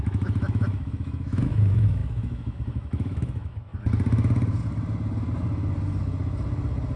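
2021 Royal Enfield Himalayan's 411 cc single-cylinder engine running at low speed as the bike rolls slowly, with a steady pulsing beat. It cuts off suddenly near the end.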